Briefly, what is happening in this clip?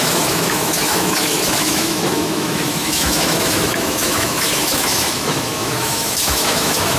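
Automatic PE-film-insert woven bag cutting and sewing machine running.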